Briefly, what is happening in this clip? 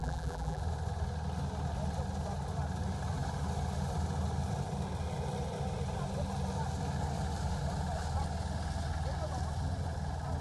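Small engine of a portable concrete mixer running steadily, under the chatter of many voices from a crowd.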